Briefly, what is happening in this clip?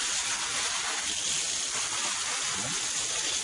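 Steady jet of water from a hose splashing onto wet floor tiles and pouring through the grating of a trench (channel) drain, which takes the water away.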